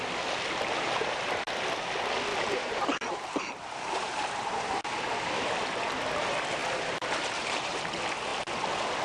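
Steady loud hiss of floodwater and rain on a flooded street, with water splashing as people wade through it. Two short knocks about midway.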